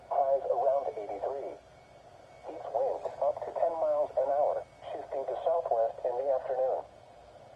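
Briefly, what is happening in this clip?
Automated voice of a NOAA Weather Radio broadcast reading the weather forecast through a Midland weather radio's small speaker. The speech comes in short phrases with brief pauses and sounds thin and narrow.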